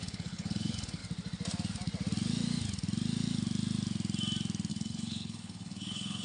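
Jawa Forty Two's single-cylinder engine idling, its exhaust giving a steady, even thumping beat.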